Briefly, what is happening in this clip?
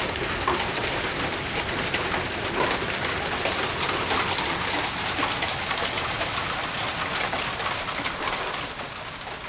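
Hail pelting down onto a concrete walkway and lawn, a loud dense hiss of countless hard ticks.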